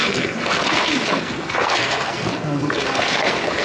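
Shallow water sloshing and splashing, with a soft splash every half second to a second.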